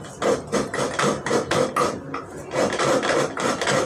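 Fresh coconut being scraped out of its half shell by hand over a steel plate: a fast run of rasping strokes, about four a second, with a short break about halfway through.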